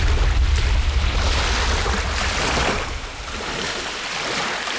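Small Baltic Sea waves washing and lapping, the wash swelling and ebbing every second or two. A low rumble of wind on the microphone runs under it and dies away about halfway through.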